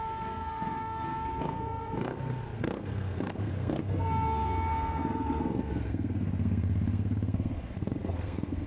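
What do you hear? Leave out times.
An Indian Railways WAP4 electric locomotive's air horn sounds four long blasts on one steady pitch as the train approaches the level crossing.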